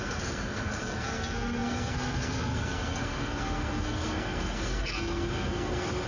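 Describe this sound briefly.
Running noise inside a JR Musashino Line electric commuter train pulling away: a low rumble of wheels and running gear.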